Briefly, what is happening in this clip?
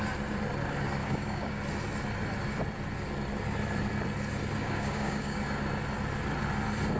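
AgustaWestland AW109 Grand twin-turbine helicopter running on the ground with its rotor turning. It gives a steady turbine whine and rotor noise that holds an even level throughout.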